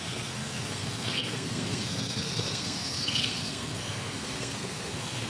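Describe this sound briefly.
A songbird singing.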